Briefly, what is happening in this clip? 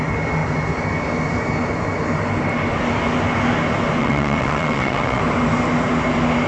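Montreal metro rubber-tyred train pulling out of a station and gathering speed into the tunnel, heard from inside the car. Steady running noise with a high steady whine and a low hum, growing a little louder as it speeds up.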